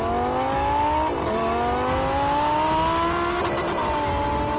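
Lamborghini Huracán LP610-4's V10 accelerating hard through the gears on a Fi Exhaust catless, valved exhaust. The pitch climbs, drops at an upshift about a second in, climbs again, and drops at a second shift past the middle, then holds steady at cruise.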